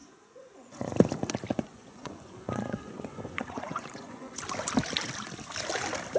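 Water splashing and knocking around a small boat on a river, with irregular sharp splashes and clicks that start abruptly about a second in.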